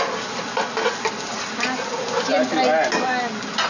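Chopped garlic sizzling in oil in a nonstick wok, stirred with a wooden spatula that knocks against the pan about six times.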